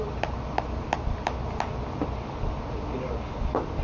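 A run of five quick sharp taps, about three a second, then a single louder tap near the end.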